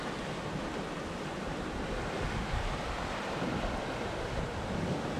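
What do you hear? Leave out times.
Sea water rushing along the hull of a Hallberg-Rassy 54 sailing yacht under way, with wind buffeting the microphone.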